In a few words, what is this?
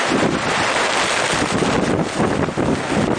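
wind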